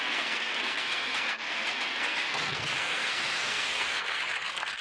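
Loud, steady rushing and splashing of churning water.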